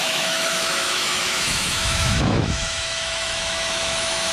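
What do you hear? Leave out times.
Compact Black+Decker cutting tool with a thin disc, its motor whining steadily while it trims the aluminium edges of the boat's deck framing.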